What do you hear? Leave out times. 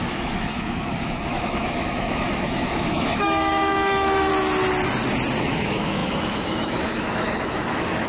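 WDM3A Alco diesel locomotive approaching and passing with its passenger train.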